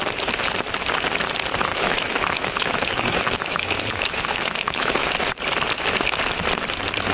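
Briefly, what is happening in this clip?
Steady rain falling, a dense even patter.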